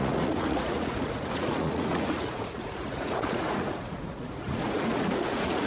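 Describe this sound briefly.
Ocean surf: waves breaking and washing in.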